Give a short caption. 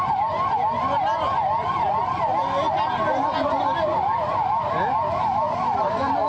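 Several police vehicle sirens wailing in a fast warble, overlapping one another without a break, over traffic noise and the murmur of onlookers' voices.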